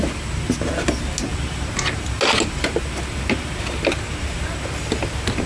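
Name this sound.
screwdriver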